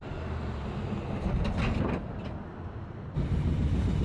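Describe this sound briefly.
Ford F-250 Super Duty pickup driving, a steady low engine and road rumble.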